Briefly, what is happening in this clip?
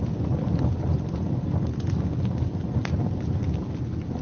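Glowing wood embers crackling: scattered sharp pops and ticks over a low, steady rumble.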